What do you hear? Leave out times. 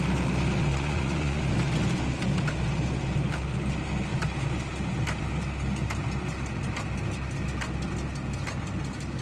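International 440 small square baler working hay behind an International tractor: the tractor engine runs steadily while the baler works.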